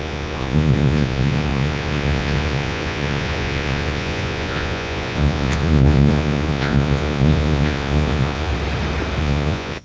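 Wind buffeting a camcorder microphone outdoors: a steady hiss with irregular low rumbling gusts, loudest about five and a half seconds in.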